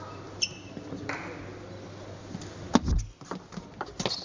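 Table tennis ball clicking off bats and table during play, with a couple of short high squeaks. A hard thump comes about three seconds in, and the clicks come more often near the end.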